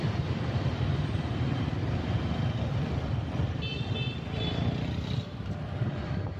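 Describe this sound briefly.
Motorbike street traffic heard from a moving motorbike: a steady low rumble of engines and road noise.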